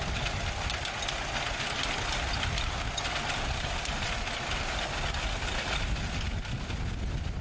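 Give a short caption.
John Deere two-cylinder tractor engine running steadily while pulling a grain binder, with the binder's sickle and mechanism rattling and clicking throughout as it cuts grain.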